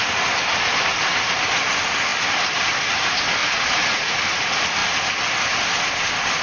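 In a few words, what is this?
rain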